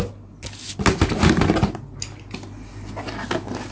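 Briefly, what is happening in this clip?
Close handling of Beyblade Burst toy parts.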